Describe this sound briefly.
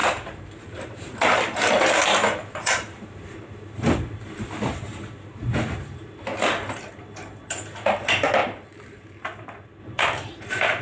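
Toys being pulled out of a bag and handled.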